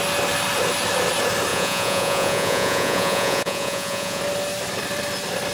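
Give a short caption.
Vacuum motor of a 4-in-1 car-washing machine running steadily with a high whine, sucking dirt out of the gap beside a car seat through a flat crevice nozzle.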